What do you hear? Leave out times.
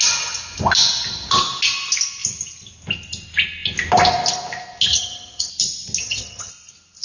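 Water drops falling one by one into a pool in a cave, each a sharp plink with a short pitched ring and echo.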